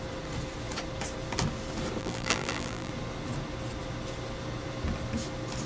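Curved Bowman baseball cards being handled: faint, soft clicks and snaps as cards are flipped through and laid on piles, over a faint steady hum.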